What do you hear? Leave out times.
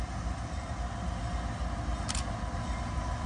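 Diesel locomotives running with a steady low rumble that grows louder as a locomotive-hauled train approaches and draws close.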